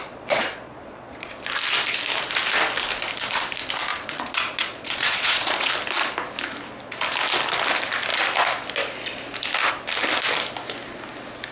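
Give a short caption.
Irregular crinkling and crunching of something being crumpled and handled, in uneven bursts of rustles and clicks with a few short pauses.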